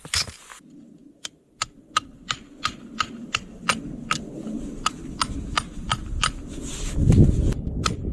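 Back of a hatchet hammering a wooden tent stake into snowy ground: a steady run of sharp, ringing strikes, about three a second, from about one and a half seconds in. Underneath is a low rumble that swells near seven and a half seconds in.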